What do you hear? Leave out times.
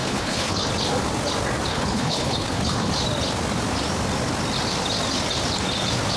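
Outdoor ambience fading in: small birds chirping in quick repeated series over a steady background rush.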